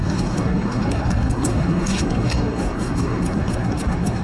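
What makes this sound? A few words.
spice jar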